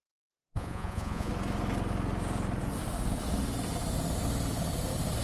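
After a second of silence, the diesel engine of a Merlo telescopic handler runs steadily, with a low, even hum. A short click near the end.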